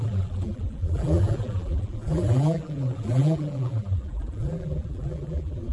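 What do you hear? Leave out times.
1967 Triumph Vitesse 2-litre straight-six, freshly rebuilt with refurbished carburettors that are not yet tuned or balanced, running through a stainless steel exhaust. It idles steadily.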